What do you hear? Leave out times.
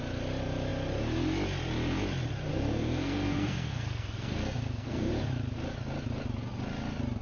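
ATV engine revving up and down over and over as its tyres spin and churn through thick mud, working the mud hole back into soup.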